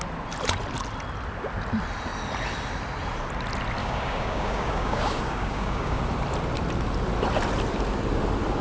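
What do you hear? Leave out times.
Lake water sloshing and splashing close to the camera as people wade and swim through it, with a few brief knocks.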